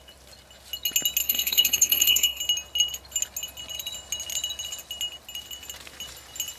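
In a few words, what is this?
dog bell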